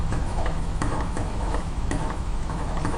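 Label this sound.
stylus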